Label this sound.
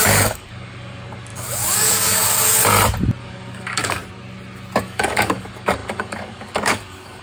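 drill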